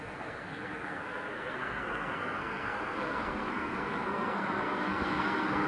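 Town-street ambience: a steady rush of noise that grows gradually louder, with short bird chirps over it.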